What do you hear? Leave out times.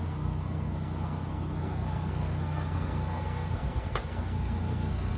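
Steady low hum of an idling engine from the parked food trucks.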